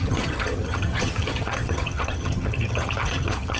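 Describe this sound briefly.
Close-miked eating sounds: a person biting and chewing saucy noodles, chicken and dumplings, with many irregular wet mouth clicks and smacks and a few louder bites.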